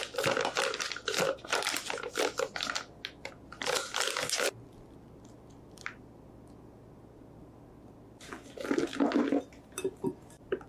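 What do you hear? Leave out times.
A plastic piping bag crinkling loudly in bursts as it is handled and filled, with a silicone spatula scraping and tapping against glass bowls as melted chocolate and whipped cream are scraped into the bag, many short clicks and scrapes between.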